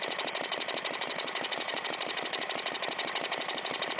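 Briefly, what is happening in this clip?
A 1936 Briggs & Stratton WM single-cylinder engine.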